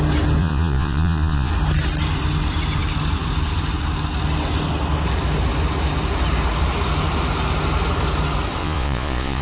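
Steady low rumble of a diesel locomotive engine running in a freight yard, briefly louder near the end.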